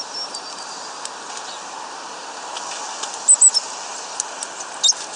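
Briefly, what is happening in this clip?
Small birds pecking and cracking sunflower seeds on a wooden feeder perch.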